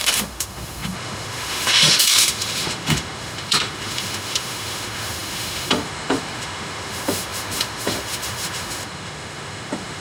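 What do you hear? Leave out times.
Washing up at a small stainless-steel kitchen sink: tap water rushing in short loud spurts and a longer fainter run, with knocks and clinks of pans and dishes.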